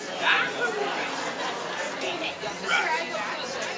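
Congregation chatter: many overlapping voices of people greeting one another at once, a steady hubbub of conversation.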